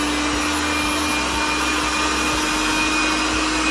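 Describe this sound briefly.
Tesvor M1 robot vacuum running in edge-cleaning mode: a steady motor hum and whine.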